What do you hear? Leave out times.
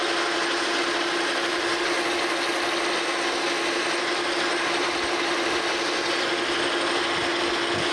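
Monarch Model K metal lathe running under power, its spindle spinning a metal shaft while the cutting tool takes a cut and peels off chips: a loud, steady machine sound with a constant low hum.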